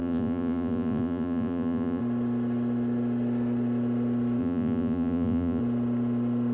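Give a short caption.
Steady electrical hum, with its strongest tone near 240 Hz over a lower band near 120 Hz, running under the whole stretch.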